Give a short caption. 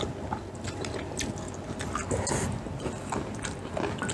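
Two people eating japchae glass noodles: close-up chewing and mouth sounds, with scattered short clicks of chopsticks and spoons against porcelain bowls and plates.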